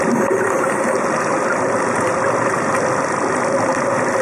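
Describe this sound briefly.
Underwater sound through a diving camera's housing.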